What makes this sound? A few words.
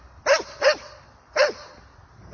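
dog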